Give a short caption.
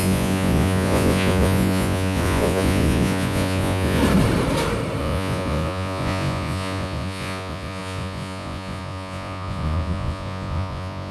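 Freight train of tank cars rolling past, wheels clacking over the rail joints with a heavy rumble.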